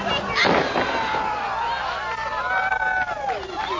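A single loud thud of a wrestler's body landing on the ring mat about half a second in. It is followed by several spectators' voices calling out.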